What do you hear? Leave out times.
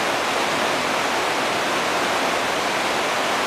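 Mountain stream cascading over granite boulders in a series of small waterfalls: a loud, steady rush of water that does not change.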